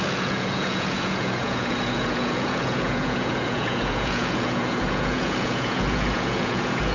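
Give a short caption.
Steady road traffic noise from a queue of cars and buses, engines running with a low hum.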